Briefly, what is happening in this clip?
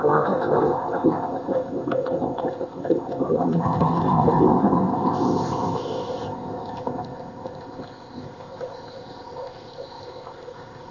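Underwater sound picked up by a camera in its housing.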